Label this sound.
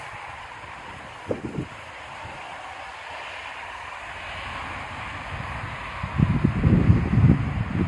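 wind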